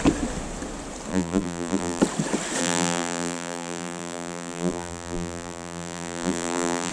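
Water sloshing and scattered small knocks around a plastic sit-on-top fishing kayak at the water's edge, with wind buffeting the microphone.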